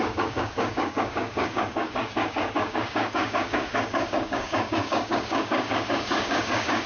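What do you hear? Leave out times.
Steam locomotive hauling a long freight train.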